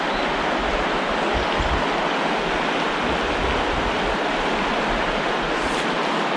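Steady rushing of a small creek flowing over rocks, with occasional low wind rumble on the microphone.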